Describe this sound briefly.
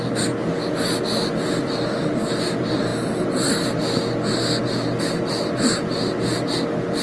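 A baby's quick, soft breathing.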